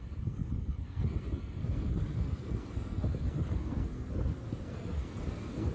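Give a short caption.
Ocean surf breaking on the shore, heard through heavy wind buffeting on the phone's microphone, which gives a gusting low rumble that rises and falls throughout.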